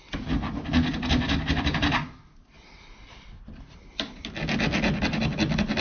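Small hand file rasped back and forth against a brass fitting on a copper tube, in two quick spells of scraping strokes with a pause between, filing through to bare metal to tell brass from copper.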